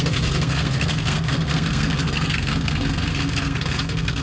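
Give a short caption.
Classic cars' engines rumbling as the cars roll slowly past one after another.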